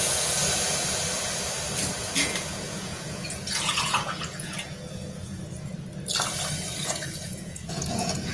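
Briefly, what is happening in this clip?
Water poured in a stream into an aluminium pressure cooker of fried masala.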